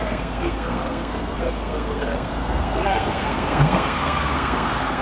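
City street traffic: a car driving past close by, a steady engine and road noise, with people's voices in the background.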